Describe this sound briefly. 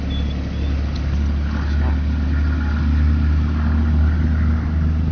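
Compact tractor engine running steadily as it works with a towed spray tank.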